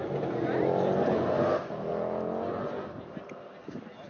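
A car engine running, loud for the first couple of seconds and then fading away.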